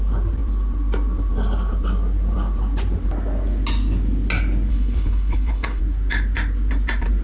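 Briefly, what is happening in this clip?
Metal kitchen knife cutting through soft, milk-soaked cake in a glass baking dish, with scattered light clicks and taps of the blade against the glass.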